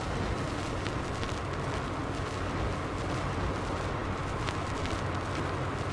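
Car driving: a steady low road-and-engine rumble with hiss and a few faint ticks, easing off slightly near the end.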